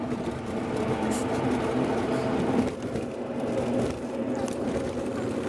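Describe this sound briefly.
Car driving, heard from inside the cabin: a steady engine and road hum.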